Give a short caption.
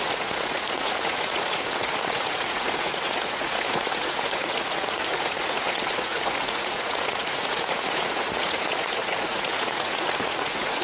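Steady rain ambiance: an even hiss of falling rain, with many small separate drop taps running through it.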